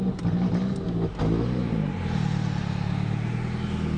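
Nissan 240SX's engine heard from inside the cabin: its revs waver and fall over the first two seconds, then it settles into steady running.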